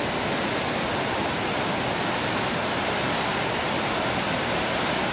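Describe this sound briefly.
The Rhine Falls, a large river waterfall, giving off a steady rush of falling and churning water.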